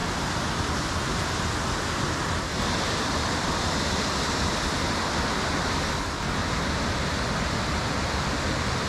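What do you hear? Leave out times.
Waterfall, white water pouring down a rocky gorge.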